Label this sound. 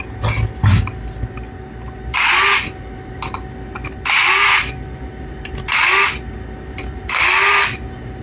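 electric screwdriver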